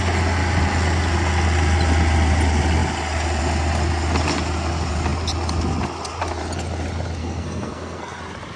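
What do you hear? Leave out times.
Heavy diesel earthmoving machinery running with a steady low engine drone.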